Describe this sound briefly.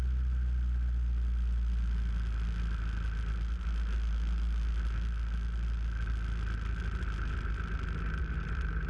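Motorcycle engine running as the bike rides along a road, steady throughout.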